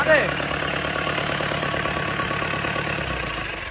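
FAW 498 four-cylinder turbo diesel engine idling steadily and very smoothly ("quá êm"). Near the end it winds down and stops as it is shut off after its test run.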